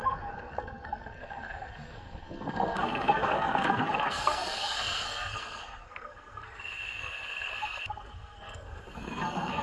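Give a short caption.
Scuba diver's regulator breathing heard through an underwater camera.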